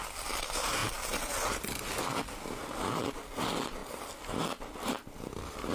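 Close-up biting and chewing of shaved ice coated in milk powder, an irregular string of crunches.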